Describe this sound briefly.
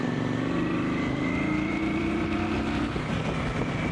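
Cruiser motorcycle engine under way.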